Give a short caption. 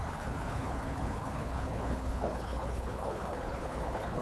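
Outdoor background sound.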